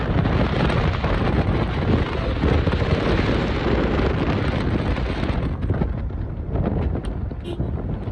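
Wind rushing over the microphone and road noise from a car driving along: a loud, steady rush that thins out in its upper range about five and a half seconds in.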